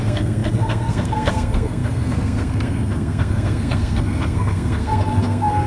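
Dog panting right at the microphone.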